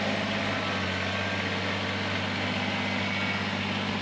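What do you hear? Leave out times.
Kubota BX2380 compact tractor's three-cylinder diesel engine running steadily while the front loader's hydraulics are worked to mount the bucket.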